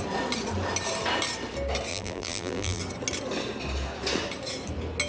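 Metal chopsticks and a spoon clinking and scraping against a stainless steel plate while eating, a run of many short clicks.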